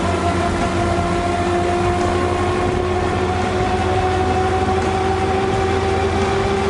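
Gyrocopter engine and propeller running on the ground, a steady drone whose pitch rises slowly as the revs build.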